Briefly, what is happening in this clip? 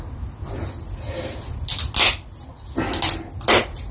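Sharp plastic clicks and knocks from a small welding-wire spool being handled and pushed onto a spool adapter, about five in all.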